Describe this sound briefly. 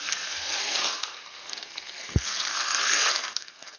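Rustling and crackling handling noise from a handheld camera being moved.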